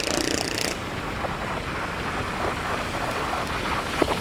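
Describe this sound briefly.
Riding noise from a motorcycle on a concrete road: its engine, tyres and wind on the microphone make a steady rushing noise.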